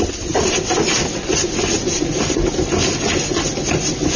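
Soft, irregular taps and light rustles of hands working pizza dough on parchment paper.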